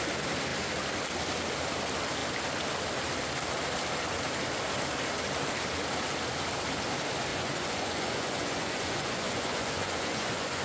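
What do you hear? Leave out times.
Water of a shallow, rocky river rushing steadily over and between the stones.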